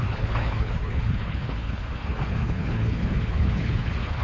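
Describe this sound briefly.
Wind buffeting the microphone and sea water rushing and splashing along the hull of a sailboat under way.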